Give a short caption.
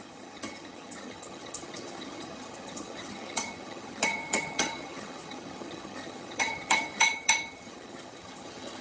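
A spoon clinking against a ceramic bowl, giving short ringing clinks: a few scattered taps.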